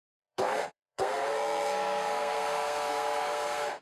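Steam locomotive whistle: one short blast, then a long blast of about three seconds that stops abruptly.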